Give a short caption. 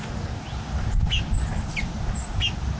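Small songbirds at a seed feeder giving many short, high chirps, with a few sharp taps in between.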